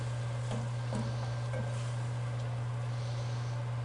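A plastic spoon stirring meat in coconut milk in a steel stockpot, giving a few faint soft taps over a steady low hum.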